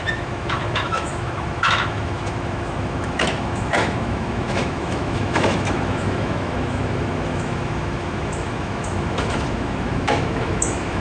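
Cut-out sheet-metal panel being knocked out of a metal door's new window opening: a series of sharp metallic knocks and rattles, loudest about one and a half and three and a half seconds in, with a few more near the end.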